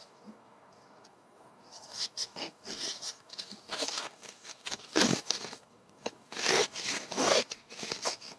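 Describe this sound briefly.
Irregular rustling, crinkling and scraping of nylon camping gear and dry leaves being handled: a folded pop-up tent being unpacked and laid out on the forest floor.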